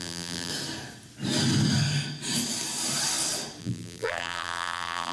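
A woman breathing hard and gasping in loud, rough, strained stretches of voice without words, the loudest in the middle and another near the end.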